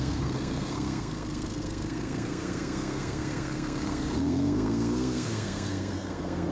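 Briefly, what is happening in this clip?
Quad bike (ATV) engine running under way.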